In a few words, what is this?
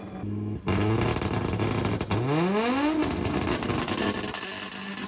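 car engine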